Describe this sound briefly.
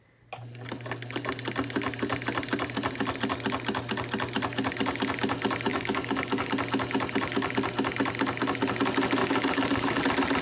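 1954 Singer 99K sewing machine, run by its belt-driven electric motor, stitching through fabric at a short stitch length. The needle and mechanism make a fast, even clatter over the motor's hum.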